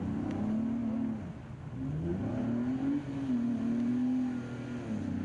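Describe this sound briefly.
Jeep Wrangler's engine running steadily.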